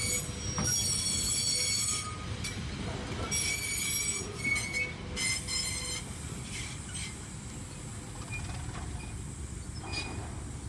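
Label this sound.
train wheels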